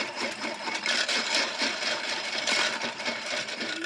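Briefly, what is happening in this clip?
Washmatic toy washing machine running.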